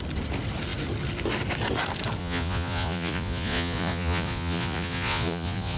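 Clear cellotape, crumpled and shredded, being torn and pulled by hand off a scooter's rear tyre: continuous crinkling and crackling, with a louder rip about two seconds in and another near the end.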